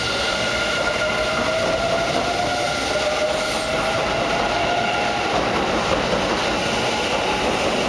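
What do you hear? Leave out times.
Kintetsu 50000 series 'Shimakaze' electric express pulling away from the platform: steady wheel-and-rail noise under a whine of several held tones from its traction motors, creeping slowly up in pitch as the train gathers speed.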